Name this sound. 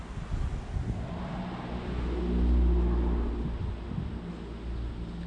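car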